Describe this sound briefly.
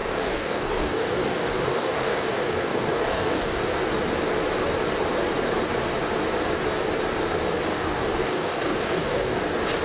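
TENZ TP-B-20L powder mixer running steadily with pink cosmetic powder churning in its trough: a continuous machine noise with a steady hum.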